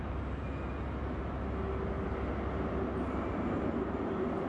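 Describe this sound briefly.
A High Speed Train's Class 43 power car draws in and passes, its MTU diesel engine running.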